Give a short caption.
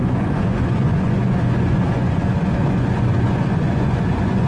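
Audi RS3's turbocharged five-cylinder engine heard from inside the cabin under hard acceleration at highway speed, mixed with loud road and wind noise.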